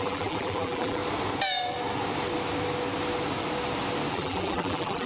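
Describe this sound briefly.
Twin-section electric locomotive running slowly past: a steady rail rumble with a constant hum.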